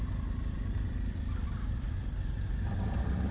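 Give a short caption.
Drag-racing car engines running loudly.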